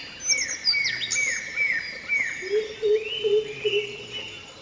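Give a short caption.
Several wild birds calling: a quick run of downward-slurred whistles and scattered high chirps.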